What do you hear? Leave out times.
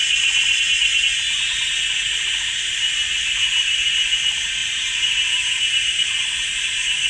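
Chorus of cicadas, very loud.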